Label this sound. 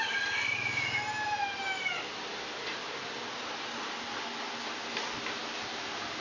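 rooster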